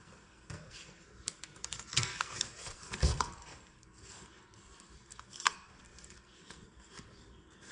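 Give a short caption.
Cardboard box being fetched and handled, with scattered knocks and rustles.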